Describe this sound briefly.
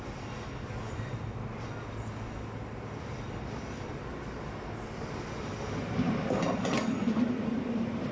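Electric passenger train rolling through station pointwork.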